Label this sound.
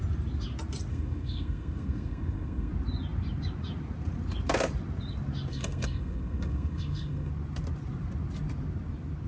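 beehive box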